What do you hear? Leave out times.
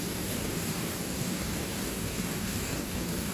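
Steady rush of water pouring from a dam's discharge outlet, an even, unbroken noise.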